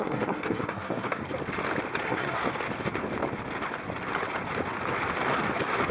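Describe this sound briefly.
Wind-blown spray and chop hitting a sailing kayak's bow deck and hull: a continuous rushing hiss crackling with droplet hits, rain-like.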